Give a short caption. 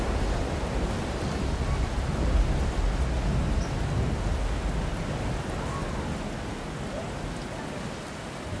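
Approaching thunderstorm.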